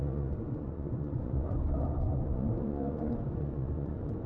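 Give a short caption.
Porsche 911 GT3 flat-six engine at full speed, heard from on board under heavy wind and road noise.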